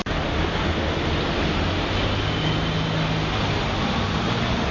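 Steady street traffic: car and minibus engines running with a low hum and road noise. The sound drops out sharply for an instant about a quarter second in.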